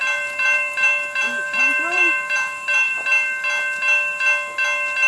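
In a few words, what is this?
crossing bell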